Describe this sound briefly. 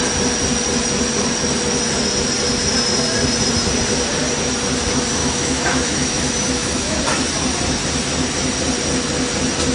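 Steady machine noise: an even hiss over a low hum, with a high whine that drops out now and then and comes back at a slightly higher pitch, and a few faint knocks.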